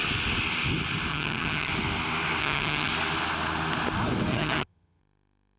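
Loud, steady engine drone with a rushing noise over it, cutting off suddenly about four and a half seconds in.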